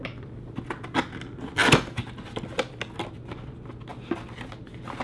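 Cardboard box being opened by hand: scattered clicks, scrapes and rustles of the flaps and packaging, with a louder rustle about two seconds in.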